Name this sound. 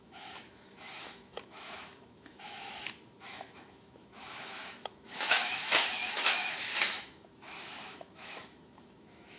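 toy robot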